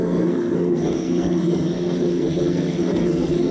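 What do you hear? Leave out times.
A steady low droning hum with two held low tones that never let up.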